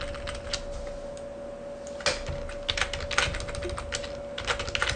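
Scattered clicks and taps of a computer keyboard and mouse being worked, in quick bunches about two and a half seconds in and again near the end, over a faint steady hum.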